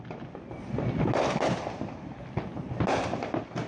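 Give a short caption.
Aerial fireworks shells bursting.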